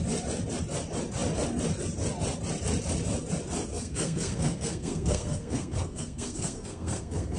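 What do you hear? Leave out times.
KTM-5 (71-605A) tram running along the line, heard from inside the car: a steady low rumble of the wheels and running gear.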